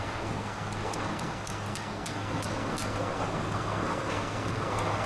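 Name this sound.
knife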